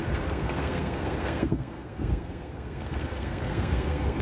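A car driving through muddy floodwater, heard from inside the cabin: a steady low rumble and rush of water that eases briefly about two seconds in.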